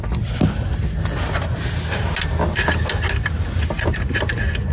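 A wrench tightening the nut on a NOx sensor's mounting bracket: scattered light metallic ticks at uneven intervals over a low steady hum.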